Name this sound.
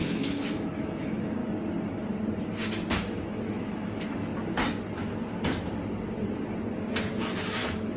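baking board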